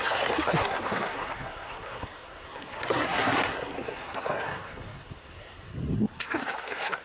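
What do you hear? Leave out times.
River current rippling and rushing over a shallow riffle around a kayak, a steady wash of water.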